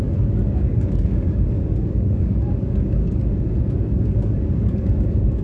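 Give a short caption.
Jet airliner's engines and wheels on its takeoff roll, heard inside the passenger cabin: a loud, steady low rumble.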